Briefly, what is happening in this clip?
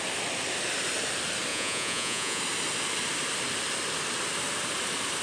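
Steady rushing of a shallow stream flowing past.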